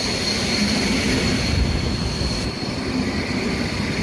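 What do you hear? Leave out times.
Trains at a station: steady rumble of wheels on the rails.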